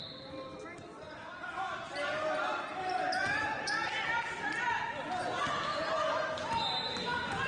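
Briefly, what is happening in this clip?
A basketball being dribbled on a gym's hardwood floor, with a few short high sneaker squeaks, under the voices of players, coaches and spectators in a large gymnasium.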